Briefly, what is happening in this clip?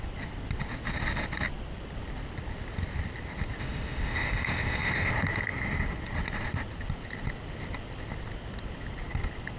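Scattered clicks, knocks and scraping from rod, reel and handling as a bass is reeled in and lifted into a bass boat.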